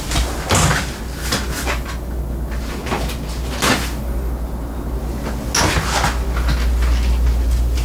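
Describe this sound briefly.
Scattered knocks and clatters of things being handled and moved around a desk and shelf.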